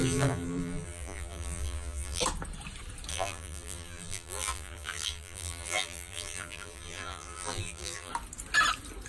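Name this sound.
water splashing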